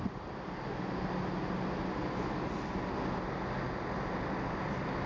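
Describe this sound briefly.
High Speed Train's diesel power car engine running steadily with the train standing at the platform, a constant low hum under even mechanical noise.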